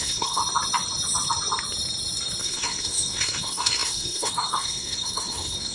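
Night forest chorus: frogs giving short chirping calls in little runs every second or so over a steady high insect drone, with a few faint clicks.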